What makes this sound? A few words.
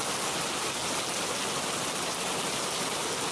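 rain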